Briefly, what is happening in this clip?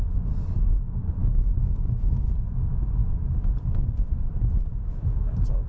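Steady low road and engine rumble inside an Infiniti G37's cabin while driving at moderate speed, the VQ-series V6 running under light load.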